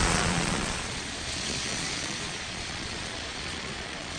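Steady rush of strong wind and waves on open water, with no distinct events; it drops to a quieter hush about a second in.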